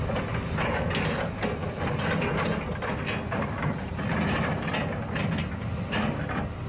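Hitachi crawler excavator with a grapple working: its diesel engine runs steadily under irregular metallic rattling and clanking.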